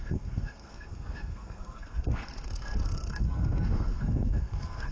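A flock of geese honking repeatedly, many short calls overlapping throughout.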